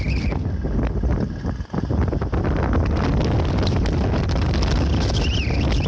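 A vehicle in motion heard from inside: steady low engine and road rumble, with wind buffeting the microphone.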